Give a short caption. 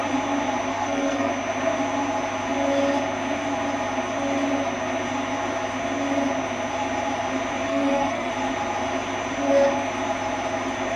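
Kearns horizontal boring and facing machine running, its facing head swinging a cutter around the stator housing's outer diameter.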